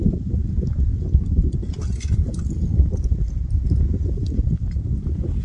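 Advancing lava flow crackling, its cooling crust cracking and small chunks clinking irregularly as it creeps forward, over a steady low rumble.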